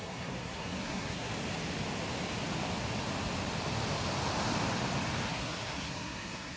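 Heavy surf: a big wave breaking and rushing up the shore. The rush builds to a peak about four seconds in, then eases.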